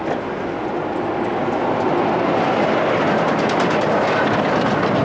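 A semi-trailer truck driving past close by. The tyre and engine noise swells to its loudest about halfway through, with some clattering from the trailer at the peak, then begins to ease off.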